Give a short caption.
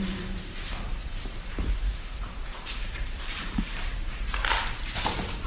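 Crickets trilling steadily at one high pitch.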